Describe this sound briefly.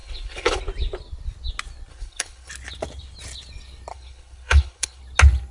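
Firewood being split into kindling with a hatchet on a log chopping block: scattered sharp chops and wooden knocks.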